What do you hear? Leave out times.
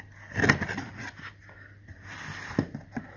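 Hands unboxing a parcel: packing tape tearing, cardboard flaps and boxes scraping and knocking in irregular bursts.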